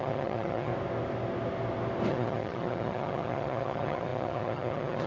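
Steady mechanical hum of running equipment, several held tones over a noisy whir, with two brief clicks about one and a half and four and a half seconds in.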